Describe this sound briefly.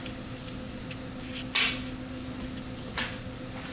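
Kittens playing with a wand toy.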